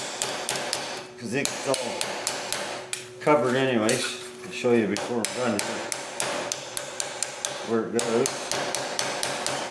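Pick-ended auto-body hammer striking a steel strip laid over a round steel bar, bending it into a curve: quick metal-on-metal blows with a ringing edge, about three a second. A few brief wavering tones come in between the blows.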